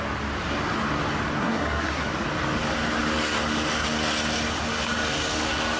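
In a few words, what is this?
motor vehicle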